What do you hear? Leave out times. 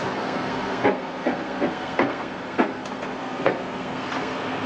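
Diesel engine of a 50-ton rotator wrecker running steadily at raised speed with a constant hum while its winches roll an overturned tanker truck upright.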